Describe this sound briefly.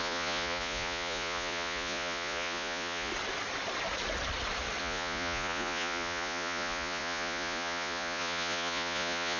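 Mountain stream water running over rocks and splashing down small cascades, a steady rushing that shifts in level a few times.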